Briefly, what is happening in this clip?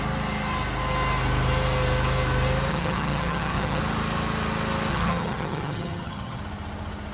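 Chinese mini skid steer's small engine running at high throttle as the machine drives.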